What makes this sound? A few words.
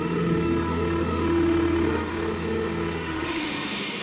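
train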